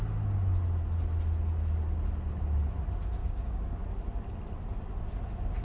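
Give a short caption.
Car driving, heard from inside the cabin: steady engine and road noise, with a low engine hum that steps up and down in pitch several times.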